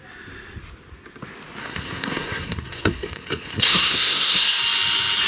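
Cordless screwdriver driving a screw into a snow-shovel grip: a few handling clicks and knocks, then the motor runs for about two seconds, its pitch dipping briefly under load, and stops suddenly.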